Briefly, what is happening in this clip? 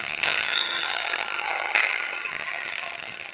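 Basketball bouncing on a hardwood gym floor amid spectators' chatter in a large echoing gym. A couple of sharp knocks stand out.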